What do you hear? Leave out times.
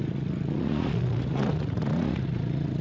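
Small youth quad bike's engine running and revving as it is ridden, its pitch rising and falling with the throttle.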